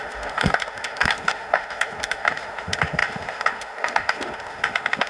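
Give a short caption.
Underwater crackle of a harbour floor.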